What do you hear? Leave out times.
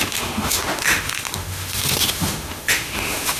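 Translucent paper specimen envelopes rustling and crinkling as they are handled, in short irregular bursts.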